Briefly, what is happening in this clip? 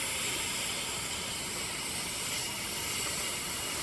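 A woman's long, steady 'sssss' hiss on a slow out-breath, the Qi Gong healing sound of the lungs, projected outward.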